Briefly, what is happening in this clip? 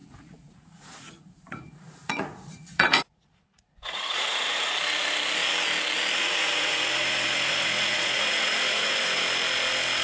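Cordless jigsaw cutting Hardie fiber-cement trim board in two long runs.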